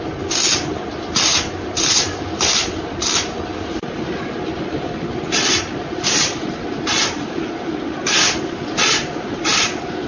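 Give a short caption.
Stick (arc) welder striking short tack welds on a square steel tube frame.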